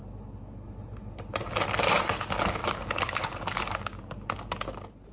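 Plastic instant-noodle packet crinkling as it is pulled open and handled, a dense crackle lasting about three and a half seconds starting about one and a half seconds in. A single short knock near the end.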